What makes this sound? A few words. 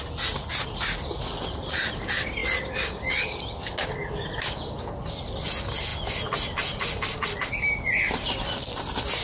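gravel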